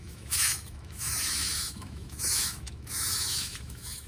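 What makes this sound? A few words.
broom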